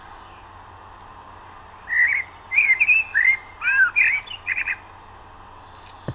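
A bird chirping: a quick run of short notes that swoop up and down in pitch, about one and a half to four and a half seconds in, with one more chirp near the end.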